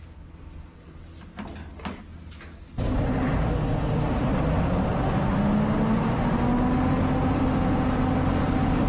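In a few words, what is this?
generator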